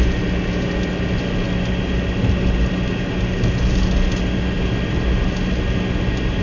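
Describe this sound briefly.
Car driving on a snow-covered road, heard from inside the cabin: steady engine and tyre rumble.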